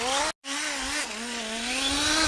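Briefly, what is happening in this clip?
Kyosho DRT's GXR18 nitro engine revving up and down over and over as the radio-controlled truck slides about.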